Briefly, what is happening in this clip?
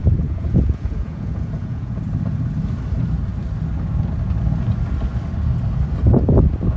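Low, steady rumble of a moving tour vehicle heard from on board.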